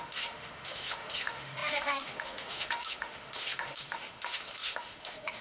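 Wooden pestle pounding in an earthenware som tam mortar, about three knocks a second, each with a short ring. The pounding stops just before the end.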